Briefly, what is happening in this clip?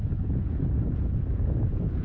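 Wind noise on a body-worn camera's microphone while riding down a groomed ski run.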